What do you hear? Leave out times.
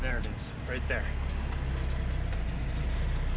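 Semi truck's diesel engine running at low speed as the truck creeps forward, a steady low drone heard from inside the cab.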